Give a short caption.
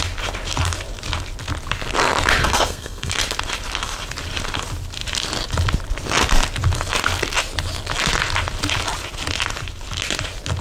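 Blocks of MagKing gym chalk topped with cornstarch, holi powder and glitter being crushed by hand, crumbling and crunching in irregular bursts of crackles.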